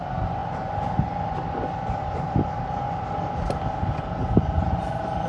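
Steady mechanical drone from a running engine or machine, with irregular light knocks and clicks of hand work on a car's front suspension.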